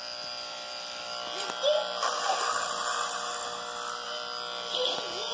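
Electric hair clipper running with a steady hum as it trims hair.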